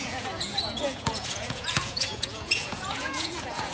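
Basketball game play: a ball bouncing on a hard court in sharp, uneven knocks, with players' and onlookers' voices calling out over it.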